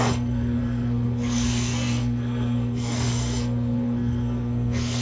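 Short puffs of breath blown through a plastic straw onto wet alcohol ink, four puffs about a second and a half apart, over a steady low hum from the cup turner's motor.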